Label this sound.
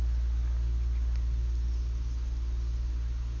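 hum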